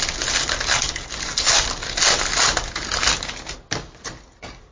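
Foil wrapper of a Panini Donruss basketball hobby pack being torn open and crinkled, a dense crackling rustle that stops shortly before the end.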